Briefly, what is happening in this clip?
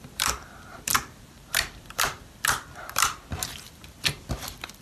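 Butter slime being kneaded and pressed by hand, giving a string of sharp, irregular pops and clicks as trapped air is squeezed out.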